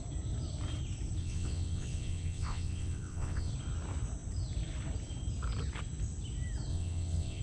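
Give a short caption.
Mangrove wetland ambience: birds giving many short, quick falling chirps over a steady high insect drone and a constant low rumble.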